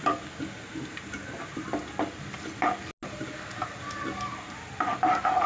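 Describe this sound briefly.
Chopped garlic and cumin seeds sizzling in hot ghee in a kadhai, stirred with a steel spoon that scrapes and knocks against the pan again and again. The tempering is being fried until golden brown.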